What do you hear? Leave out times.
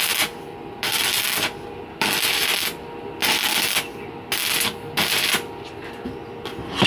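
Electric stick welding.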